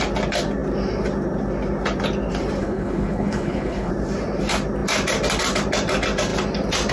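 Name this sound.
packet tapping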